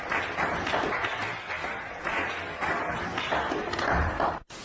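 Audience applause and clapping in a hall, many quick claps that gradually die down. Near the end it breaks off into a short burst of steady hiss.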